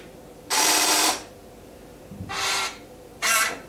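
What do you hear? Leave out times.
Amewi 22501 1:14 full-metal RC excavator's electric actuator motors whining in repeated stop-start bursts as the boom, stick and grapple move, with a few light clicks between the bursts.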